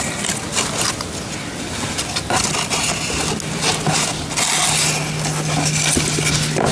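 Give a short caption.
Light scratching, rustling and scattered clicks as a hamster moves about a cardboard playpen and a plastic hamster wheel is handled.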